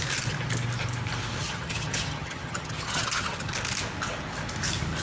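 Scattered sharp clicks and scrapes from small dogs jumping up on a tile floor and biting at a wooden comb, over a low steady hum.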